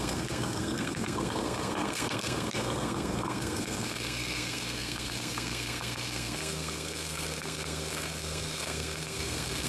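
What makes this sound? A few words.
boiling liquid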